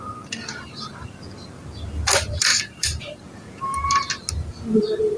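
Mostly quiet, with three sharp clicks a little after one and a half seconds in and a few fainter taps and rustles later: handling noise from hands, tools or the camera.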